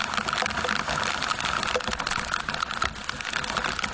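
Heavy rain hitting in many sharp taps over a steady rush of noise, with the engine of a scooter being ridden through the downpour on a wet road.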